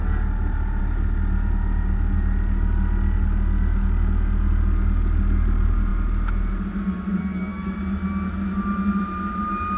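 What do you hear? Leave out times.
T-33 jet engine running on the ground.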